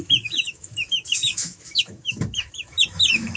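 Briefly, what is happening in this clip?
A brood of month-old Easter Egger chicks cheeping together.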